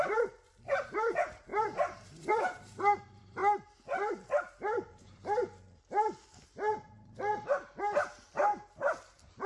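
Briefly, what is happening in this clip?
A hunting dog baying at wild boar.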